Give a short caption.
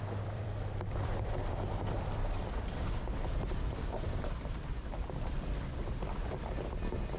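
Truck driving slowly over gravel and grass: a steady low engine and tyre rumble, with wind buffeting a microphone mounted on the hood.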